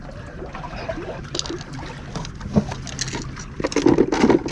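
Water sloshing and lapping against the breakwater, with scattered small clicks and knocks and a louder flurry of knocks near the end.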